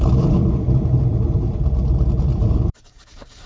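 Car engine running with a loud, low rumble that cuts off abruptly about three seconds in, followed by a brief, much fainter scratchy noise.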